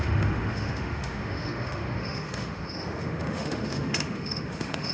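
Cricket chirping: short, high double chirps repeating about every two-thirds of a second, over a low steady background rumble.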